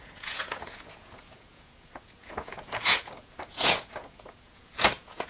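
A sheet of thick, textured origami paper torn by hand in several short rips, the loudest a little past the middle.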